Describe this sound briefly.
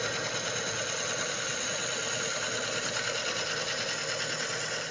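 Turning tool cutting into a large maple bowl spinning on a wood lathe: a steady, rough cutting noise as the inside is hollowed out aggressively.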